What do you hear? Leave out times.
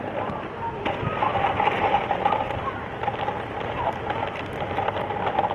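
Outdoor ambience: a steady background hiss with intermittent bird calls.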